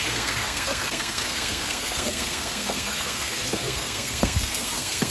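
Steady splashing and pattering of water: a small fountain jet falling into a rock pool and water dripping and spraying off the rock face.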